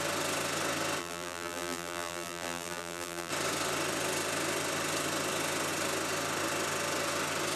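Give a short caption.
Home-movie film projector running: a steady mechanical whir over a low hum, unchanging throughout.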